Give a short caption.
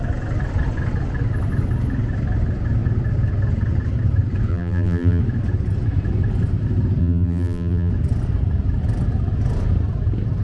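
Street traffic with motor vehicle engines running and passing close by, a steady low rumble with some clatter.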